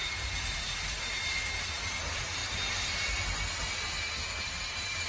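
Jet fighter's turbine engine running steadily: a rushing noise with a thin high whine on top and a low rumble beneath.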